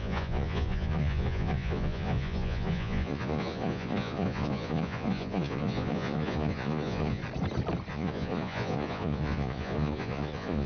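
Quick, irregular clicks and knocks from a pedal fishing kayak and its rod and reel while a king salmon is fought on the line, over a hiss of water and wind. A low rumble drops away about three and a half seconds in.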